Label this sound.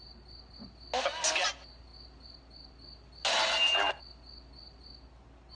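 spirit box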